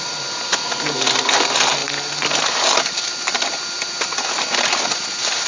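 Crinkling and rustling of a shopping bag and packaging being handled, in irregular bursts with sharp crackles, starting about half a second in.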